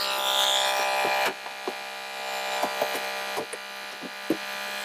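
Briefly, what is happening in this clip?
Holmatro rescue spreader running as it pushes a car's dash up, a steady hum from its drive with sharp cracks and creaks of the car's metal and plastic giving way.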